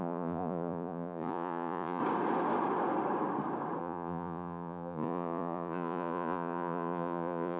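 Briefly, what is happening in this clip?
Frontenis rally.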